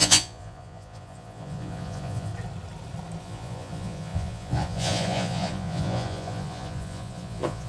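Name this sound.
ladle and pot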